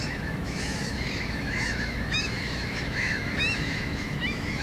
Kumtähden kenttä, Helsinki, Finland - Spring evening seagulls gathering
Seagulls gathering in the park, it is spring time in Helsinki.
Light evening traffic on the background.
Manner-Suomi, Suomi / Finland, 13 April 2021